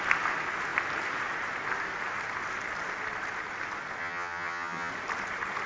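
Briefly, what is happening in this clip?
Large audience applauding.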